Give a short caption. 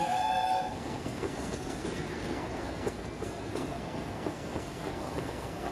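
A train with a Class 56 diesel and the steam locomotive 60163 Tornado rolling slowly past: engine running, wheels clattering over the rail joints and points.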